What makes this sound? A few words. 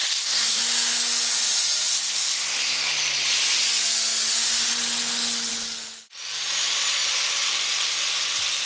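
angle grinder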